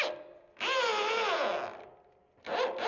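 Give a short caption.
Power drill driving screws through a swivel caster's steel mounting plate into wood.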